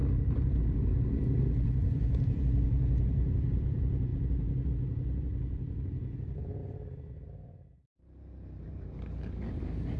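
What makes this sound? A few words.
ATV engine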